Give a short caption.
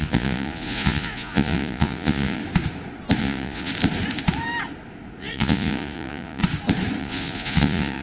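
Consumer aerial fireworks bursting overhead: a rapid, irregular string of sharp bangs and crackles, dozens of reports one after another.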